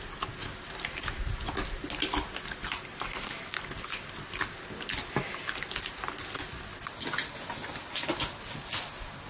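Soft, wet dough being squeezed and kneaded by hand in an enamel bowl: a string of irregular squishing smacks. Near the end a rooster starts to crow.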